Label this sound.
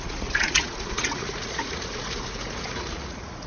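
watering can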